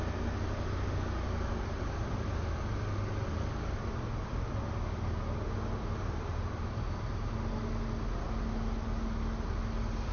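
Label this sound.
motorcycle engine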